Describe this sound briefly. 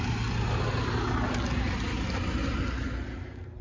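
A motor vehicle running: a steady hiss over a low hum.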